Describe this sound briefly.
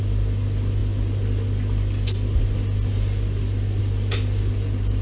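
A steady low hum.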